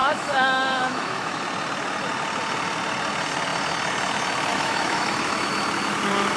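A transit bus driving slowly past with its engine and road noise making a steady sound. Near the end a heavy truck approaches, and the low hum of its engine grows in.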